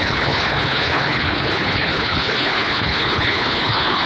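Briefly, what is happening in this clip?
Muddy floodwater rushing steadily through a flooded scrub channel, with wind buffeting the microphone in uneven low rumbles.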